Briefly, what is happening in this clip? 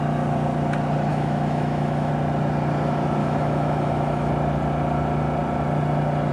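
A steady low mechanical hum at one constant pitch, running without change.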